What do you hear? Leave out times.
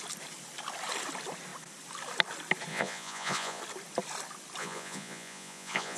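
Shallow water sloshing and splashing as someone wades through it, with a few sharp clicks and knocks.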